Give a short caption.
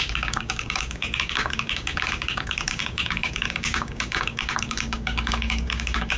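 Fast continuous typing on a Jubi custom mechanical keyboard fitted with lubed JWK H1 linear switches with Cherry top housings, mounted in an aluminum full plate; a dense, rapid stream of keystroke clacks.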